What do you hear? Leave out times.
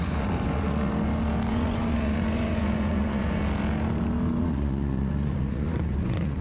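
ATV engine running with its pitch rising and falling as the throttle is worked, over a heavy low rumble.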